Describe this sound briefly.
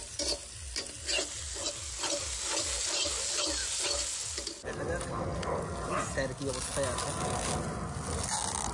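A metal spatula stirs and scrapes onion-spice masala frying in a steel kadai over a gas burner, with clicks and scrapes against the pan over a sizzle.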